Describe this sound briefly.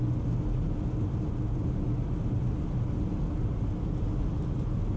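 Inside the cabin of a 2024 Volvo XC40 B3 cruising steadily on a wet road: a steady low drone of the four-cylinder petrol engine and road noise, with tyre hiss from the wet surface.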